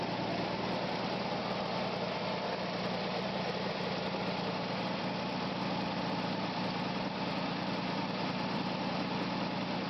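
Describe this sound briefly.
A Plymouth Valiant's slant-six engine, an inline six canted to one side, idling steadily, heard up close from the open engine bay.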